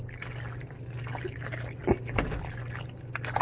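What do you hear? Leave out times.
A metal spoon stirring thick, creamy penne pasta in a pot: soft wet squelching with irregular light clicks of the spoon against the pot. A steady low hum runs underneath.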